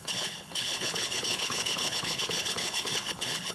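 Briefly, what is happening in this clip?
Live steam engine running, its exhaust chuffing out of an open pipe in a fast, even beat over a steady hiss of steam.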